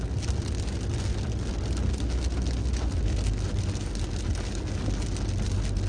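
Rain falling on a moving car, heard from inside the cabin as a dense patter of fine ticks over a steady low rumble of road and engine noise.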